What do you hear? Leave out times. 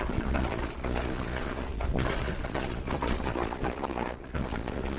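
Mountain bike descending a rough, rocky trail: steady wind noise on the camera microphone, with tyres grinding over rock and constant clicks and knocks from the bike rattling over bumps.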